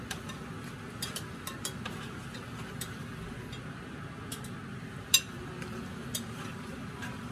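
Light, irregular clicks and taps of kitchen utensils, about a dozen, with one sharper click about five seconds in, over a steady low hum.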